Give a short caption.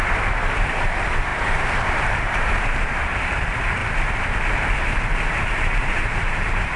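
Steady road noise of a car driving: a low rumble with tyre and wind hiss, even throughout.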